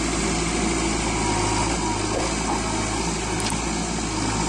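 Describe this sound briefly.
Diesel engines of a JCB 3DX backhoe loader and a Massey Ferguson tractor running steadily while the backhoe digs and loads soil, with a few light knocks.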